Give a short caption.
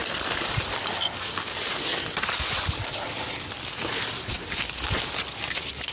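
Saplings and branches rustling, cracking and being dragged through undergrowth as brush is cleared by hand, in irregular bursts with scattered sharp snaps.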